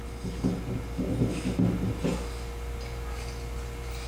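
Small metal clicks and scrapes as an MSR Pocket Rocket 2 burner is screwed onto the threaded valve of a gas fuel canister, a short cluster of them over the first two seconds or so.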